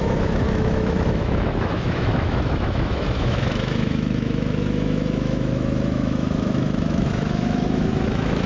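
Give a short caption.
Sodi kart's engine running hard around a circuit, its note rising and falling with throttle through the corners.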